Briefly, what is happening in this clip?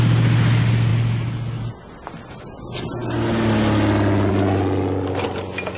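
Light single-engine propeller plane flying low overhead with a steady engine drone.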